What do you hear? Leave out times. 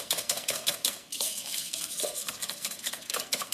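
Wire balloon whisk beating a thin liquid mixture of milk, yeast, sugar and egg in a bowl by hand.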